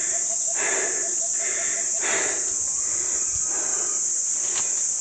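Steady high-pitched drone of forest insects, with a faster pulsing call over it for the first two seconds or so. Footsteps rustle and crunch through dry leaf litter and undergrowth on a steep trail.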